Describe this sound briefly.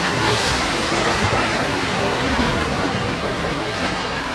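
Baltic Sea surf washing steadily against the pier's breakwater, with wind rushing and buffeting across the microphone.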